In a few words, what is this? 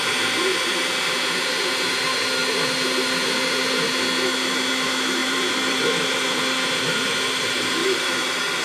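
CNC router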